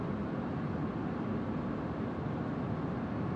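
Steady rushing flight-deck noise of a Boeing 747-8F freighter on final approach: airflow and engine noise at an even level.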